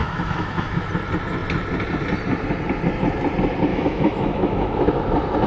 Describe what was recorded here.
Primeiro comboio. Manha. Nagozelo do Douro. Mapa Sonoro do Rio Douro. First morning train. Nagozelo do Douro. Douro River Sound Map